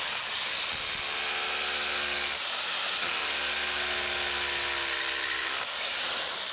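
Makita rotary hammer drilling with a 3/4-inch bit into a concrete block column, the motor running steadily. It eases off briefly about two seconds in, picks back up, and winds down near the end.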